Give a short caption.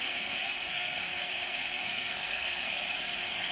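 DC TIG welding arc at about 80 amps, hissing steadily.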